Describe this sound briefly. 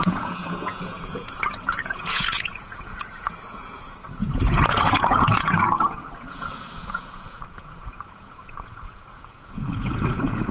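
Scuba diver breathing through a regulator underwater.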